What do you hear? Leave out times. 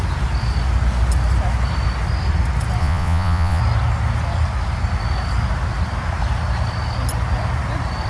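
Crickets chirping at an even pace, a short high chirp repeating throughout, over a steady low wind rumble on the microphone.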